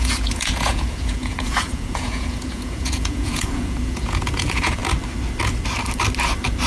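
Scissors snipping excess paper off the edge of a collage journal page: faint, irregular small clicks and snips.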